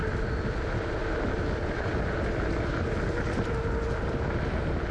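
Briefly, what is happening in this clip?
Loud, steady wind rush over the microphone of a moving e-bike, mixed with rolling noise.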